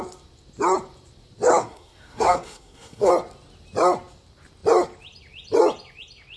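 Basset hound barking in a steady series, about nine barks evenly spaced at under a second apart.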